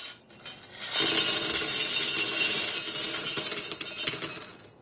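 Small 3D-printed PLA plastic vegetable pieces poured out of a stainless steel saucepan into a bowl, clattering and rattling against the steel and the bowl. The clatter starts about a second in and runs steadily for about four seconds.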